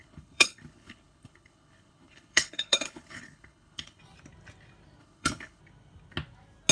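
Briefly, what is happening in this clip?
A utensil clinking and knocking against a ceramic bowl at irregular intervals as raw goat meat is mixed in liquid.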